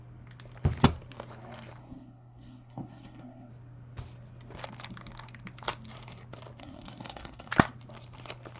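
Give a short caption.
Plastic packaging crinkling and rustling.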